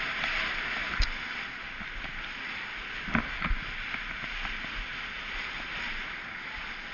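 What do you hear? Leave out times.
Skis hissing and scraping over snow, picked up by a camera riding with the skier, broken several times by clusters of sharp knocks and thumps.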